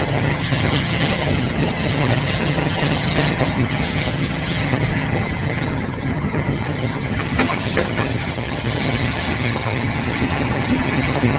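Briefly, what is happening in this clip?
EMD GL18B diesel locomotive hauling a passenger train, its engine running with a steady low hum over the rumble and clatter of wheels on rail.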